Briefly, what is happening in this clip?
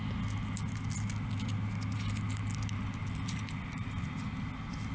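Soybean pods crackling and clicking as they are rubbed and split open between the fingers to shell out the beans, which are still soft and rubbery after rain rather than dry. Behind it, the steady low hum of Case IH combines running in the field.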